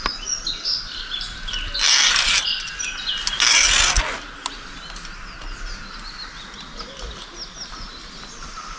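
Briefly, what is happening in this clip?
Songbirds chirping in the background.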